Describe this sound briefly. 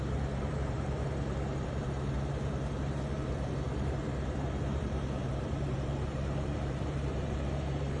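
Helicopter in flight, heard from inside the cabin: a loud, steady low hum of engine and rotor that does not change.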